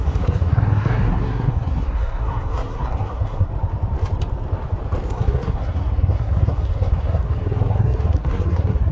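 Small motorcycle engine running steadily, a low pulsing rumble.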